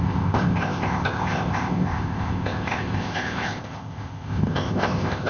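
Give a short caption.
Freight train of loaded flatcars rolling past, the steel wheels rumbling and rattling on the rails.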